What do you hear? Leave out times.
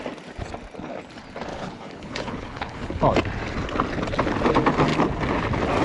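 Commencal Meta HT hardtail mountain bike ridden over a rough dirt trail: tyres rolling on gravel and earth, with frequent rattles and knocks from the bike, and wind buffeting the microphone.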